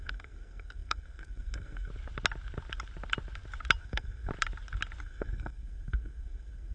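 Footsteps crunching on a gravel driveway, with knocks from a handheld camera, irregular at about two or three a second and stopping about six seconds in, over a steady low rumble.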